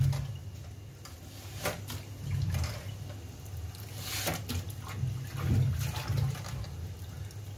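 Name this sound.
sink water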